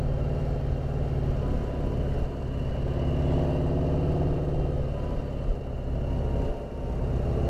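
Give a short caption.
Motorcycle engine running steadily at cruising speed, with road and wind noise.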